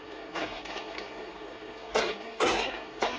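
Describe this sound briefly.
Fly ash concrete brick making machine running: a steady machine hum broken by about a dozen loud metal clanks and bangs at uneven intervals as the press and mould cycle.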